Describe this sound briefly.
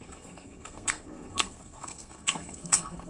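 A person chewing and biting a meal of pork curry and rice close to the microphone: many short crunches and mouth clicks.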